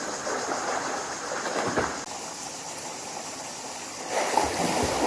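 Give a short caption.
Water splashing and lapping as people swim in a rock pool.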